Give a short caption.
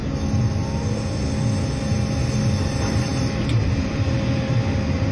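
Sawmill machinery running: a Cleereman headrig band saw and chain conveyors making a loud, steady mechanical noise with a constant hum running through it.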